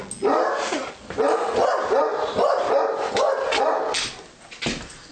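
Neapolitan Mastiffs, still worked up after a stranger came to the door, giving a run of long, wavering whining cries. The cries fade out about four seconds in.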